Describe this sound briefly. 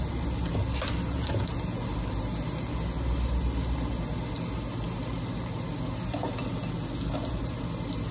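Slices of luncheon loaf frying in a pan: a faint, steady sizzle, with a few light clicks and knocks scattered through.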